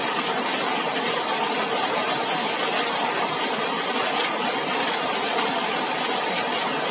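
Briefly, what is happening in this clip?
Heavy rain falling on a zinc roof: a dense, even, unbroken patter with no let-up.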